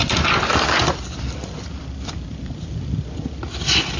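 Paper rustling as a page of a spiral-bound notebook is turned, in the first second; then mostly quiet, with a short faint rustle near the end.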